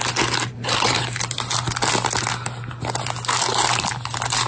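Small clear plastic zip-top bags crinkling and rustling in the hands as they are handled and opened, in irregular crackly bursts.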